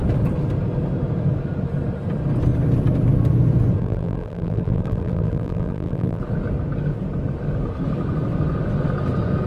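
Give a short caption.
Steady diesel engine and road noise heard inside the cab of a MAN concrete mixer truck under way, with a few faint clicks.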